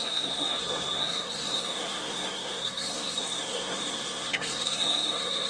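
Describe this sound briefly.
Electric grinder running as it grinds fresh welds flat on steel, a steady high whine over a low hum that dips and wavers each time the disc bites the metal.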